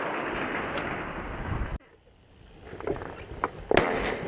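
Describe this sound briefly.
Shotguns firing at ducks.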